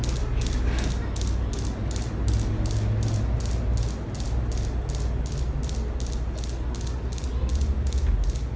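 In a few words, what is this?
clicking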